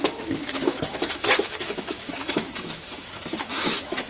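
A dog searching for a scent: faint quick sniffs and soft patter of its paws on carpet, with small clicks as it moves about.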